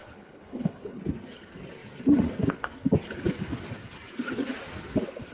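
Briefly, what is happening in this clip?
Whitewater rapids splashing around an inflatable packraft canoe, with irregular splashes and knocks from paddle strokes.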